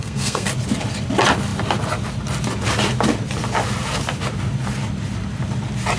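Soft handling noises: scattered light rustles and clicks, the loudest about one and a half seconds in, over a steady low hum.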